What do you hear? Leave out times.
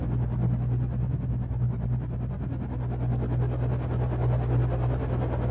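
Steady low engine drone with a constant hum and rumbling noise, holding level throughout.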